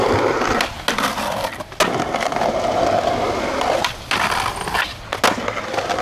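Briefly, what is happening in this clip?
Skateboard wheels rolling over rough pavement, a steady grinding rumble broken by several sharp clacks of the board.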